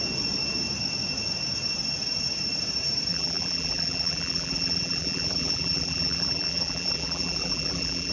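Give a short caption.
Steady, high-pitched insect drone of cicadas, holding the same pitch without a break, over a low background rumble.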